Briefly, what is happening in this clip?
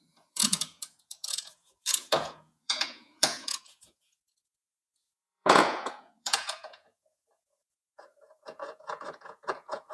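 Hand ratchet and socket undoing the motorcycle's 8 mm footrest hanger bolts.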